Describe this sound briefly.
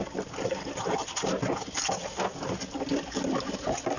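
Plastic food containers and lids knocking and clattering against each other and a stainless-steel sink as they are washed by hand under a running tap, in many irregular knocks.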